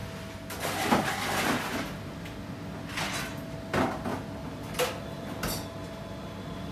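Kitchen handling noises: a short clatter followed by four or five separate knocks and bumps of things being set down and moved, over a steady hum of kitchen equipment.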